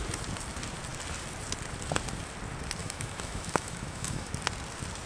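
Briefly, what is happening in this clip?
Wood campfire crackling.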